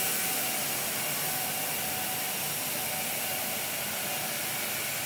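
KTM Komuter electric commuter train running past the platform at close range: a loud, steady rush of noise with a faint steady whine.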